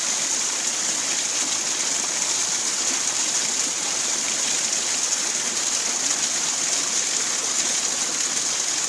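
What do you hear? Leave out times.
The Schwarzwasser river's water flowing over rocks: a steady, even rushing hiss with little low rumble.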